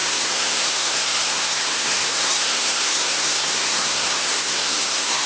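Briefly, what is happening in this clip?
Artificial waterfall: a sheet of water pouring down a wall of glass panels into a shallow pool, splashing steadily and evenly throughout.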